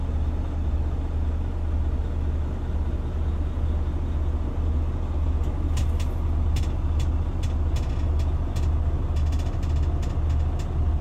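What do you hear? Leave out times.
Freightliner Cascadia semi tractor's diesel engine running, heard inside the cab as a heavy low rumble with a few light clicks.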